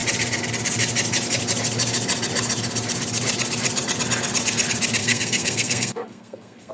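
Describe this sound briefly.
A scrub pad rubbed hard in quick back-and-forth strokes over a wet, foamy wooden desk top, a steady scratchy scrubbing.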